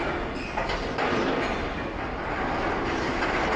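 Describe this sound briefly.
Demolition excavator's claw pulling and tearing at a steel stairway structure: metal scraping and creaking.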